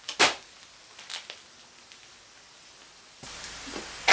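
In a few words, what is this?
pressure washer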